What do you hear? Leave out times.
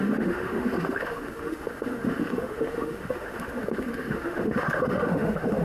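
Muffled water sloshing and gurgling, heard through an underwater camera housing. It swells and fades unevenly, with scattered small clicks.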